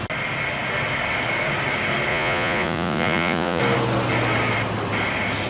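Boeing 787 airliner on final approach with gear down: a steady jet engine whine over a low engine hum. The high whine drops out briefly a few times in the middle.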